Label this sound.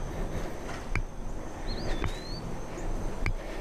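footsteps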